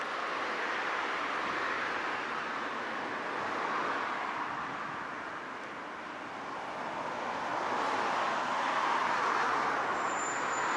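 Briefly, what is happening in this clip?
Road traffic passing close by.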